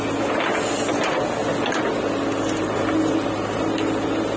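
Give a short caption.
Diesel engine of a JCB backhoe loader running steadily while the backhoe loads soil.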